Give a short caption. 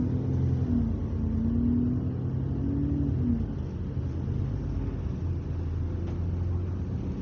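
Double-decker bus engine and transmission heard from inside the passenger saloon as the bus pulls away.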